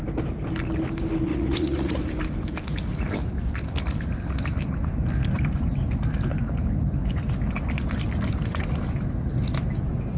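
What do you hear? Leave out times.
Mute swan dabbling at the water surface with its bill, scooping up floating grain: a run of irregular wet clicks and slurps, over a steady low rumble.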